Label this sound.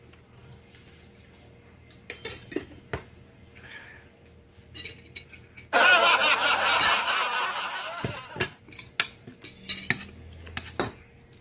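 cutlery and dishes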